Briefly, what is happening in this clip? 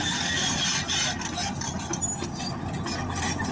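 Heavy construction machinery at work: engines running with frequent clanks and knocks.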